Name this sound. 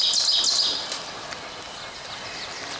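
songbird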